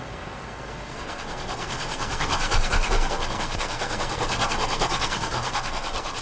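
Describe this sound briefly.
Pencil shading on paper: a quick, even run of scratchy back-and-forth strokes.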